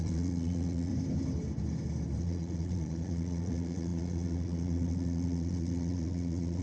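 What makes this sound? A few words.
car engine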